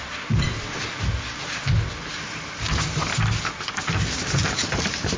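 A series of soft, low thumps and knocks at an irregular pace of about one to two a second.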